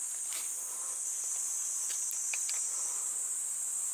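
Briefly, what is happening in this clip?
Steady high-pitched insect chorus.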